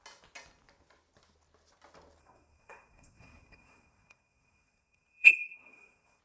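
One short, shrill blast on a falconer's whistle about five seconds in: the recall signal calling the Harris's hawk to the glove. Faint rustles and clicks come before it.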